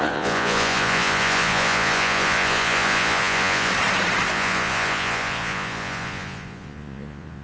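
Studio audience applauding, dying away near the end.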